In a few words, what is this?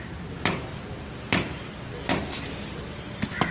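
knocks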